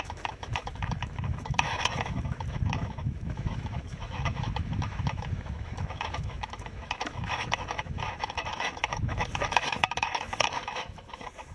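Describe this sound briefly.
Mountain bike riding down a rocky trail: the tyres knock and scrape over rock and the bike rattles, giving an irregular clatter of sharp knocks.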